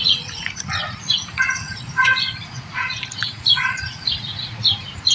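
Songbirds chirping and singing: many short high notes, some in quick repeated runs, over a low steady outdoor rumble.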